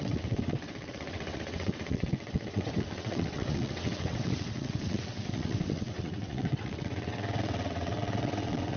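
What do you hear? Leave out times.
Motorcycle engine running while the bike is ridden over a rough, muddy dirt road, with rumbling road and riding noise.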